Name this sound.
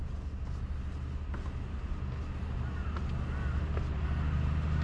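truck engine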